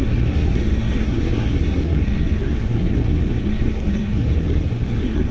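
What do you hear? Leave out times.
Single-engine light aircraft's piston engine and propeller droning steadily in flight, heard from inside the cockpit.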